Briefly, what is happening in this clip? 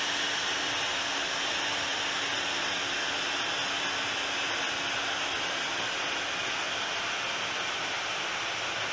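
Rolling-road dyno coasting down after a power pull on a Vauxhall Astra H VXR: the rollers and driven wheels spin down with a steady loud rush and a faint whine that falls slowly in pitch, the whole sound easing off gradually.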